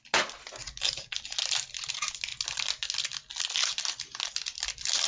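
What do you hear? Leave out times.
Cardboard trading-card box torn open.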